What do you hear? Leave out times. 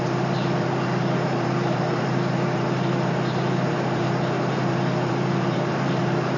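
Diesel train's engine idling at a standstill: a steady hum with one strong held tone over it.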